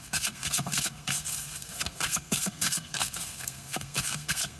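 A deck of oracle cards being shuffled by hand: a run of quick, irregular card flicks and taps, several a second, over a faint low hum.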